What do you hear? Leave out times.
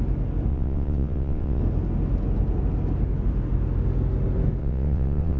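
Train running along the line, heard from inside the carriage: a steady low drone and rumble of engine and wheels on the track.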